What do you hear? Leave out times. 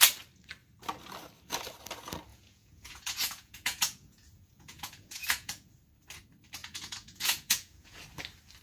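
Scattered clicks and plastic-and-metal clatter from handling a Mossberg 500 pump-action 12 gauge and 12 gauge slug shells from a plastic ammo box.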